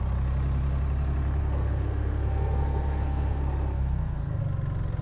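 Massey Ferguson 135 tractor's three-cylinder diesel engine running steadily under way in high gear. About three-quarters of the way through its note changes and eases slightly.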